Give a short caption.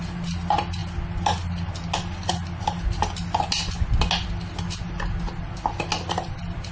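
Metal spoon stirring ground almonds and walnuts with sugar and cinnamon in a bowl.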